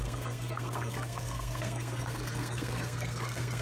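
A pot of pasta and kale boiling hard, its water bubbling with small pops, over a steady low hum that stops near the end.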